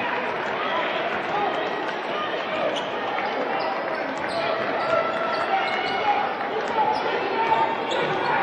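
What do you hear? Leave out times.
Basketball game sounds: a ball bouncing on a hardwood court under a steady murmur of crowd voices.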